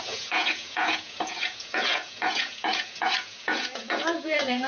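A steel ladle knocking and scraping chopped onions off a wooden chopping board into a pot of hot oil, a few sharp taps every second, with the onions sizzling.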